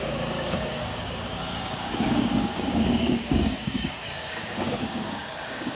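Street noise dominated by a motor vehicle engine running nearby, a steady low hum, with irregular low thumps and swells around the middle.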